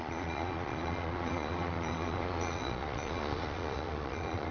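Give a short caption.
EMD NW5 diesel switcher locomotive running with its passenger train.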